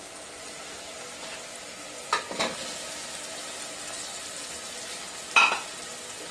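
Onion-tomato masala sizzling steadily as it fries in a metal pot. Raw chicken pieces go in, with two short clatters, about two seconds in and again about five seconds in.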